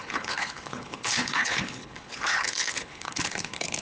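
A printed wrapper being peeled and torn off a small plastic Mini Brands toy capsule: irregular crinkling and tearing rustles, loudest in bursts a little after one second and about two and a half seconds in.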